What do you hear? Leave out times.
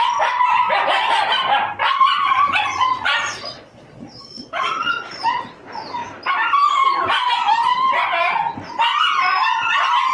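A litter of puppies yipping, barking and whining without pause, many voices at once.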